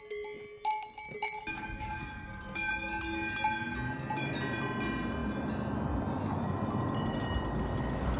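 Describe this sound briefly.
Cowbells on grazing cattle clanking irregularly, each strike ringing briefly.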